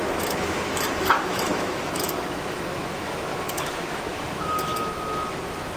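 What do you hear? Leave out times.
Heavy machinery running steadily.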